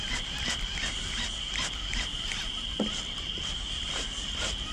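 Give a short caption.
A steady, high-pitched chorus of small calling animals.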